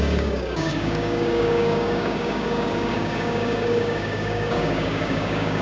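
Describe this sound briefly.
Farm machinery engines running.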